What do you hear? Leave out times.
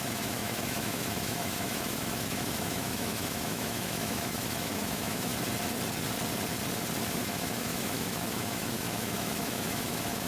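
A full-scale 3D-printed rotating detonation rocket engine combustor firing steadily on a test stand. Its exhaust makes a loud, unbroken rush with a single steady tone held through it.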